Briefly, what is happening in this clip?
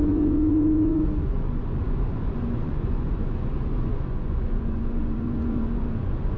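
Porsche 718 Cayman GTS 4.0's naturally aspirated 4.0-litre flat-six pulling hard, its note climbing through the revs and dropping back at each gear change, several times over. A steady low rumble of road noise lies underneath.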